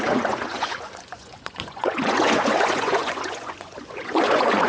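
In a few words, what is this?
water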